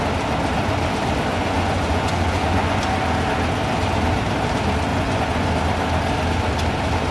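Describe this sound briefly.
Old cars' engines running.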